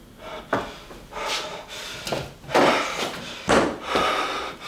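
A string of sudden thumps and knocks, the two loudest about three and four seconds in, with scuffling noise between them.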